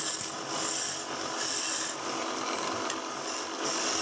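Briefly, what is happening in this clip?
Wood lathe turning a wooden cot leg while a hand-held chisel scrapes and shaves the spinning wood.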